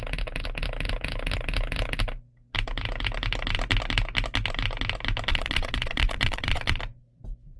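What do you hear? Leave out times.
Typing on a Boyi K104 Pro mechanical keyboard with Boyi Jadeite Green POM switches and dye-sub PBT Cherry-profile keycaps. It comes first in short bursts of keystrokes.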